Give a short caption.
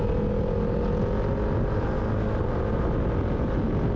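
Motorcycle engine running steadily at low revs.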